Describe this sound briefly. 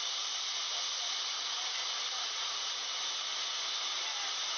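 Large sawmill band saw running and ripping through a heavy timber balk: a loud, steady, high-pitched hiss that holds without a break. A single short click sounds late on.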